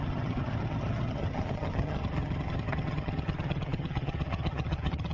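Robot vacuum cleaner running with cats riding on it: a steady low rumble with a fast, even flutter.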